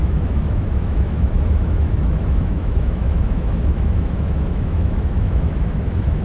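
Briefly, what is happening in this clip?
A steady, loud rumbling noise, heaviest in the low end with a hiss above it, unchanging throughout.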